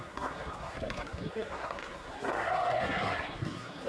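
Voices calling out across an open football pitch, a louder shout about two and a half seconds in, with a few short knocks.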